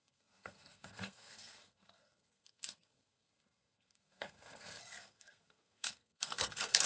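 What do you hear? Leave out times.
Kitchen knife cutting raw pork belly into chunks on a plastic cutting board: irregular short scrapes and sharp taps of the blade on the board, with the meat being handled and set down.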